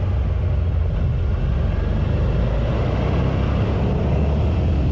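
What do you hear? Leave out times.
Suzuki V-Strom 650's V-twin engine running at speed, its note shifting up and down several times as it is ridden hard through bends, under a steady rush of wind noise.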